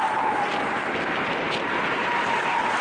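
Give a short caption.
Freight train hauled by diesel locomotives rolling slowly along a curve, with a steady high squeal over a constant rumble and wash of noise.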